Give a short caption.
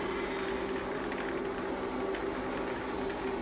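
Electric pellet machine running steadily: a constant machine hum and whine, with faint scratching as the ground corn, barley and oat mix is stirred in its feed hopper.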